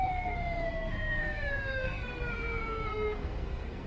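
A siren wailing once: its pitch falls slowly and steadily and dies away about three and a half seconds in. Under it is the steady low rumble of a motorcycle riding in traffic.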